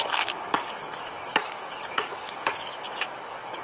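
A basketball bouncing on a hard outdoor court: five sharp bounces about two-thirds of a second apart, the first the loudest and the rest growing fainter, dying away about three seconds in.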